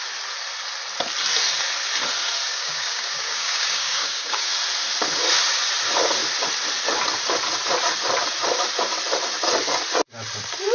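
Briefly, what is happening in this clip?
Onion masala frying in a kadhai with a steady sizzle.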